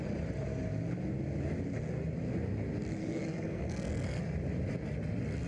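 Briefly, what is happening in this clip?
Demolition derby car engine revving up and down as the car drives around the arena, with other derby cars' engines revving and running at the same time, so the rising and falling engine notes overlap.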